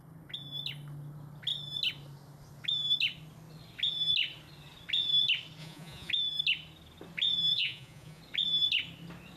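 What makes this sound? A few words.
prenjak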